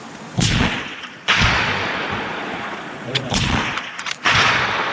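Two rifle shots about three seconds apart, each followed by a long rolling echo off the valley.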